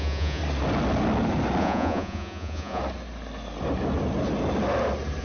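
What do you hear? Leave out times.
Mahindra Scorpio's diesel engine running hard in repeated surges of throttle as the rear wheels spin and scrabble in loose gravel and dirt: the rear-wheel-drive SUV is stuck on the slope.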